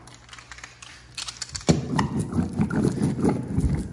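Wallpaper seam roller run back and forth over a seam, a quick rattling clatter that starts about two seconds in. The roller is pressing down a seam edge where the paste has gone a little dry.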